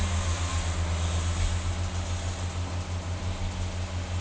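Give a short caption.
Diesel multiple unit's underfloor diesel engine heard from inside the passenger saloon.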